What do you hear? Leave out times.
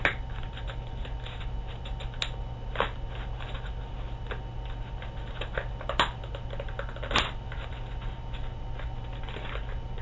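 A sheet of paper crinkling and rustling as hands fold and crease an origami boat.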